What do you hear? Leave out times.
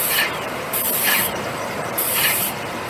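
Airless paint sprayer hissing as stain is sprayed onto a wooden fence.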